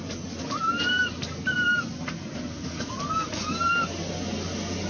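Baby long-tailed macaque crying: four short, high-pitched cries, each rising then dipping slightly, in two pairs about two seconds apart.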